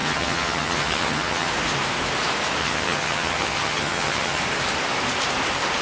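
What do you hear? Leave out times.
Steady rain falling and pattering on surfaces, with a few low rumbles of distant thunder.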